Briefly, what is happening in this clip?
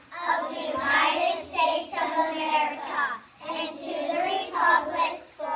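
A group of young children reciting the Pledge of Allegiance in unison. They chant it phrase by phrase, with short pauses between phrases.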